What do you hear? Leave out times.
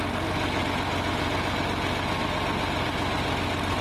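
John Deere loader tractor's engine running steadily while driving, heard close from on the tractor.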